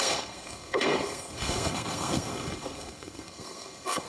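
Two sharp hammer blows about a second apart, the first the louder, knocking a wooden crosspiece square between cherry bow rockers. Light handling noise follows, with a small click near the end.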